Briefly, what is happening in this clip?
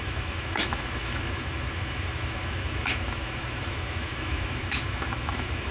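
Cardboard trading cards being handled one at a time in a hand-held stack.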